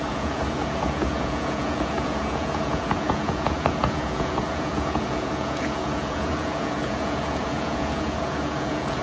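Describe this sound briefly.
A steady machine hum runs throughout.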